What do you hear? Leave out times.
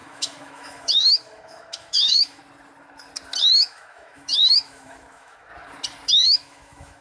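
Male olive-backed sunbird calling from its cage.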